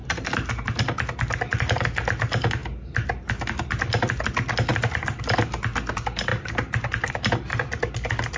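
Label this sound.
mechanical keyboard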